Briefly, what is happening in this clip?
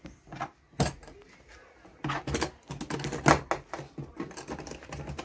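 Hard plastic carrying case of a demolition hammer being handled and its latches unsnapped: a run of irregular clicks and knocks.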